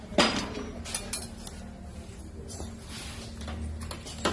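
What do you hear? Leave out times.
Metal automatic-transmission parts (gears and valve body) clinking and knocking against each other and the bench as they are handled, in irregular sharp clinks, a few louder knocks standing out.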